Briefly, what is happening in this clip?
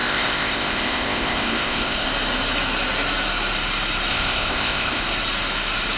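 Steady, even hiss with a faint low hum underneath, with no distinct clicks or instrument sounds standing out.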